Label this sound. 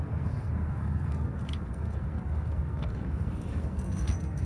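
traffic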